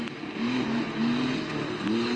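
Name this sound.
car engine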